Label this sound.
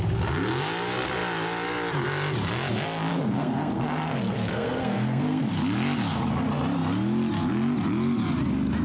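truck engine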